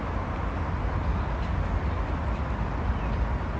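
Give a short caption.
Outdoor park ambience.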